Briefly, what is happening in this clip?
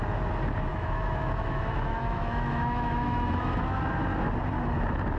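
Dirt-track race car's engine heard from inside the car at racing speed, loud throughout, its pitch climbing and falling back several times as it laps the oval.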